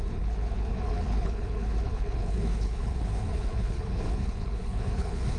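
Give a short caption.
Steady wind rush buffeting a GoPro's microphone on a bicycle ridden at race speed in a criterium.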